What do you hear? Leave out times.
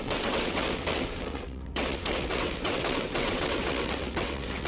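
Rapid, overlapping rifle fire from several Kalashnikov-pattern assault rifles, in long continuous volleys.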